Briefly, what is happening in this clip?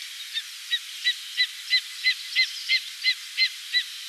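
Greater spotted eagle calling.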